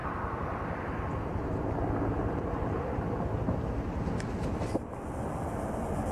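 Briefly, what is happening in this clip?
Firefighting helicopter flying over the hillside.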